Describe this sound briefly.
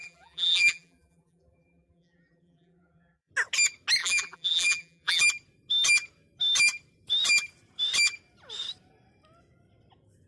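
Female gray francolin calling.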